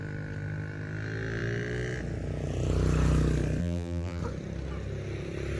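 Motorcycle engines running past on the road. The engine sound swells to its loudest about three seconds in, then eases off.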